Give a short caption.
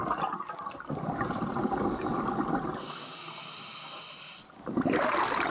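Scuba diver breathing through a regulator underwater.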